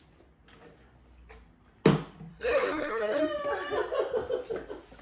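A half-full plastic water bottle, flipped onto a wooden coffee table, lands upright with a single sharp thud about two seconds in. Laughter and excited voices follow.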